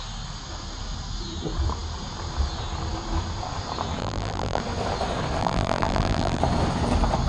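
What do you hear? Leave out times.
Insects chirring steadily.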